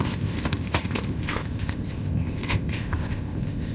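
A sheet of paper rustling and crinkling as hands fold its cut corners into a pinwheel, with a few sharp crackles.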